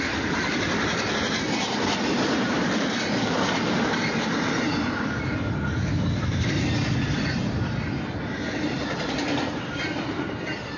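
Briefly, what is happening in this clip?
Double-stack intermodal well cars of a freight train rolling past at speed: a steady rumble of steel wheels on rail, with the clatter of wheels over rail joints and some wheel squeal.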